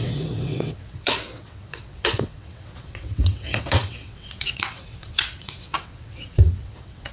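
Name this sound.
plastic bottle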